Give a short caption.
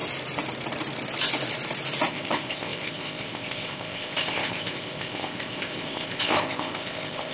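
Bicycle drivetrain spinning in place.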